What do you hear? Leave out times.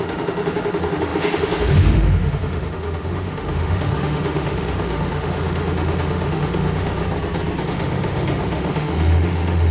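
CNY E900 computerised embroidery machine stitching at speed: a rapid, even rattle of needle strokes under a thin motor whine that steps up and down in pitch several times.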